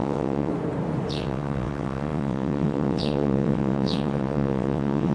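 Dassault Falcon 20's twin General Electric CF700 turbofans running as the jet flies overhead, a steady low rumble heard from the ground. Three short high chirps fall in pitch over it.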